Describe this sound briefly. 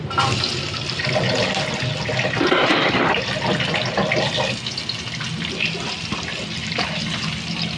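Hot oil in a wok sizzling steadily as small anchovies fry, with the spatula scraping the pan now and then.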